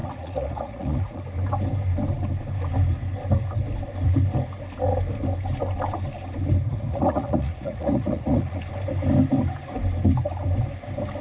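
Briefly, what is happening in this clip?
Water rushing and splashing along the hull of an outrigger sailing canoe under way, with wind buffeting the microphone in uneven gusts.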